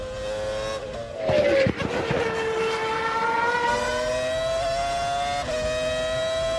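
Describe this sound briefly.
Honda V10 engine of a BAR Formula One car running at high revs.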